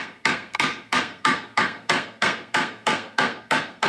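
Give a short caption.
Small hammer striking jewelry wire on a steel bench block.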